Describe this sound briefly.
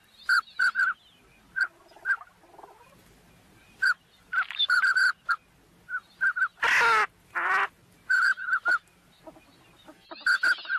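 Northern pintail calls.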